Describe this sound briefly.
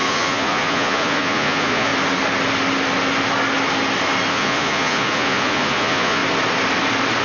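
C.R. Onsrud F98HM25 5-axis CNC router's spindle and cutter machining a block of Ren foam tooling board. The sound is a loud, steady rushing noise with a constant low hum and a faint higher tone that comes and goes.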